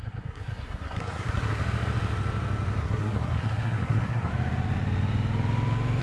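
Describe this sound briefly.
Triumph T120 Bonneville's 1200 cc parallel-twin engine and exhaust running while riding in town traffic.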